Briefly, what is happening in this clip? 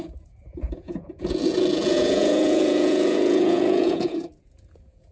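Handheld electric drill running under the van in two bursts.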